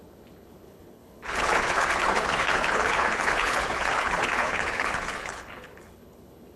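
Audience applauding. The clapping starts abruptly about one and a half seconds in and dies away after about four seconds.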